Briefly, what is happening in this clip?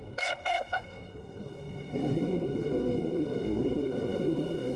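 Newag Impuls electric multiple unit sounds three short horn blasts, the last one shortest, as it approaches.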